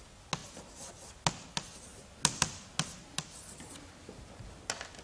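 Chalk writing on a blackboard: sharp taps of the chalk striking the board with faint scratching between, about eight taps, most of them in the middle.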